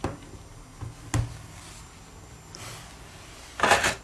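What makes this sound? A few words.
hand tools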